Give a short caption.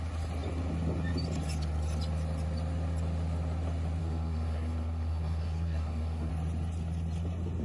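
Bulldozer diesel engine, from a Komatsu D51, running steadily under load, its speed rising and falling as it works.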